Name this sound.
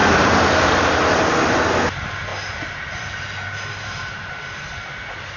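diesel railcar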